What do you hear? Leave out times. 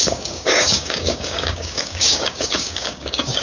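A person eating: chewing and biting through pork and rice with wet mouth sounds and many short sharp clicks.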